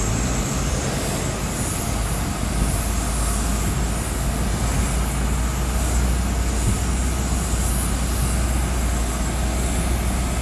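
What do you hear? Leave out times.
Auxiliary power unit of an Airbus A330-200 freighter running steadily ahead of engine start: a continuous low rumble with a thin, steady high-pitched whine over it.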